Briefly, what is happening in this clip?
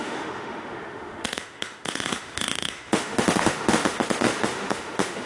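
Aerial fireworks going off in rapid volleys of sharp bangs and crackling bursts, one after another.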